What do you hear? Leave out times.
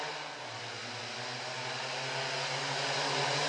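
Škoda 130's rear-mounted four-cylinder engine driving up the road, its revs rising and dropping back again and again through the gear changes.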